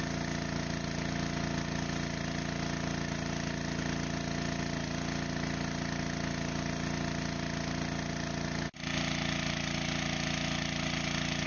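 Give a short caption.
Engine of a large water pump running steadily at constant speed, broken by three very short gaps.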